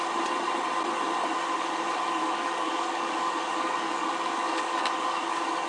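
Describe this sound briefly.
A steady mechanical whir with a few constant hum tones and no change in pitch.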